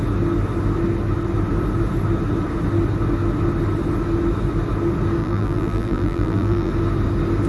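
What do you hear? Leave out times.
Steady hum of a powered-up AM class electric multiple unit's onboard equipment, heard inside the passenger saloon: a constant mid-pitched drone with a fainter higher tone, unchanging throughout.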